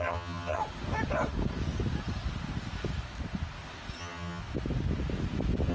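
A dog barking three times in quick succession, about half a second apart, then quieter for the rest of the moment.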